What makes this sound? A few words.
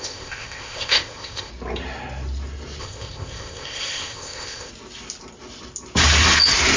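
water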